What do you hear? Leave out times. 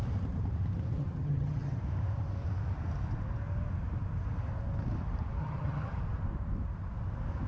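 Wind buffeting the camera microphone: a loud, steady low rumble that rises and falls slightly.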